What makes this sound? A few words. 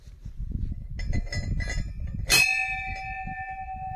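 bell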